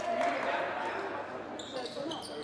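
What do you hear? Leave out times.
Sounds of a live youth basketball game in a large, echoing gym: a basketball bouncing on the hardwood court, with players' shouts and voices ringing through the hall.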